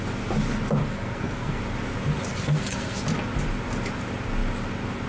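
Trading cards being handled: a stack flipped through in the hand and cards set down on a tabletop. This gives a few light clicks and taps, the sharpest about two and a half seconds in, over a faint steady hum.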